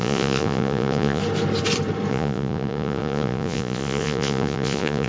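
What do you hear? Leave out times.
Evinrude outboard motor idling with a steady low hum.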